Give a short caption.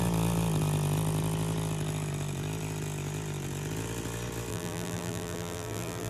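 22cc two-stroke hedge trimmer engine running steadily at low speed, its pitch wavering slightly.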